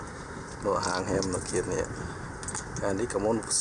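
Mostly people talking inside a moving car, with low road and engine noise from the cabin underneath.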